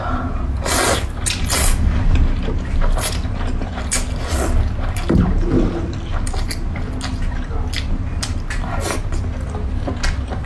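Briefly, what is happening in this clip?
Close-miked eating: slurping noodles and wet chewing, in a string of separate slurps and smacks.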